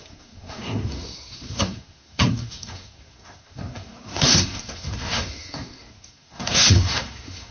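Workshop handling sounds: irregular wooden knocks and rustling as wood and tools are moved about, with one sharper, louder knock about six and a half seconds in.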